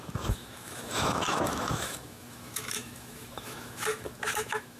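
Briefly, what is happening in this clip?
Sharp metallic clicks of a Rossi Gallery .22 LR pump rifle's action and cartridge lifter being cycled by hand with the bolt removed, to test how a round feeds.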